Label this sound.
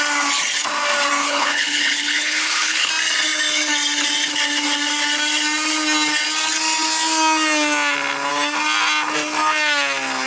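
oscillating tool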